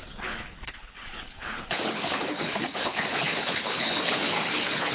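Earthquake shaking on two clips: first a heavy low rumble with rattling, then, about two seconds in, a sudden switch to loud continuous rattling and clattering of shelves and bottles as a shop shakes.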